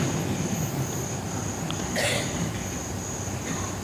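Crickets chirping in a faint, steady, high trill, with a brief soft noise about two seconds in.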